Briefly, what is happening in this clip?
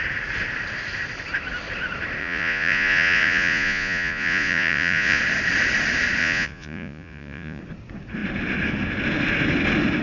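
Nautitech Open 40 catamaran motorsailing into chop, its engine running at a steady 2500 rpm as a low even hum under splashing water.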